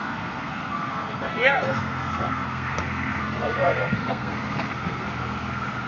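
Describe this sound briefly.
Outdoor ambience with distant, indistinct voices and a steady high whine.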